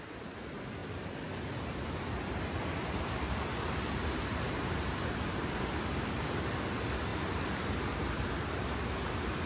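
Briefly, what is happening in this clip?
Rushing water of the Las Vegas Wash running in foamy rapids.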